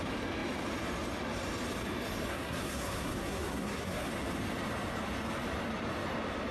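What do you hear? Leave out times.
Long intermodal freight train of container and swap-body wagons rolling past on a curve.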